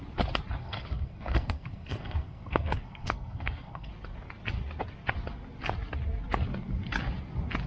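Footsteps crunching on a gravel path: irregular sharp crunches, several a second, over a steady low rumble.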